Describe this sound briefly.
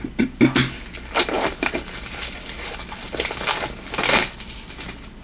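Wrapping being cut and torn open on a Blu-ray collector's case: irregular clicks, crinkling and rustling.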